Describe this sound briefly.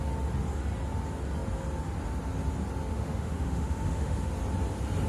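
Berlin S-Bahn train car heard from inside while running at speed: a steady low rumble of wheels on rail with a thin steady whine on top.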